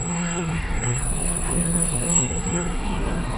Zhongzheng Rd., Shilin - soundwalk
Traffic Noise, Walking in the street, Children frolic sound, Binaural recordings, Sony PCM D50 + Soundman OKM II